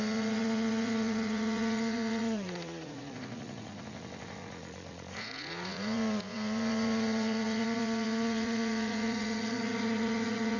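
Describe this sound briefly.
Fox .50 model airplane engine with a Davis diesel conversion head, spinning a 14x6 APC propeller at high speed.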